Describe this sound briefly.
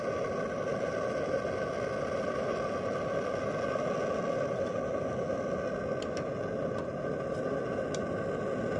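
Hand-held propane torch burning with a steady hiss and a faint whistle while heating an engine's governor shaft, with a few light metallic clicks.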